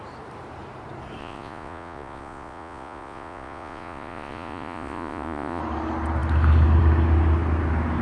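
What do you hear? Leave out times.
A motor vehicle's engine running nearby.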